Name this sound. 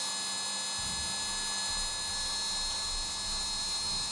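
CNC milling machine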